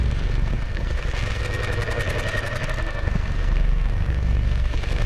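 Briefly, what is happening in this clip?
Experimental drone soundtrack: a dense, pulsing low rumble under two sustained tones, one mid-pitched and one high, that waver slightly in pitch.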